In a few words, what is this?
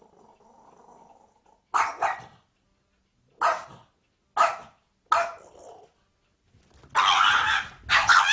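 dog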